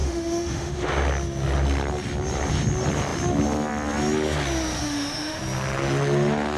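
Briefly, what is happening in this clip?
Mikado Logo 700 electric RC helicopter flying 3D aerobatics: its rotor buzzes and swells, the pitch and loudness rising and falling as the manoeuvres load and unload it, over a high steady whine.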